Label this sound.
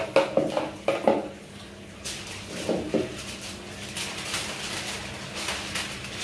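aluminium foil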